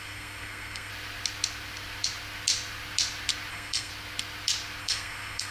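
About a dozen sharp, irregular clicks or taps, from about half a second in until near the end, over a faint steady hum.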